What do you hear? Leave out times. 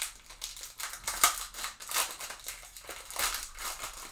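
Foil trading-card pack wrapper (Panini Contenders Baseball) being torn open and peeled back by hand: quick, irregular crinkling and crackling.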